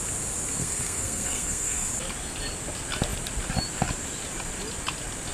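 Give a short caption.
Steady high-pitched insect buzz, with scattered faint clicks and knocks.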